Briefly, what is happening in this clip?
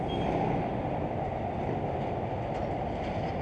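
Steady low rumble of heavy machinery.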